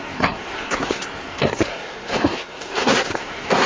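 Footsteps of a hiker walking along a dirt trail, a short crunch or scuff roughly every two-thirds of a second.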